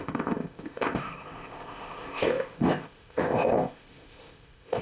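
Cardboard product box being opened by hand: a scraping rub as the packaging slides apart, followed by several short rubs and soft knocks as the box and its contents are handled.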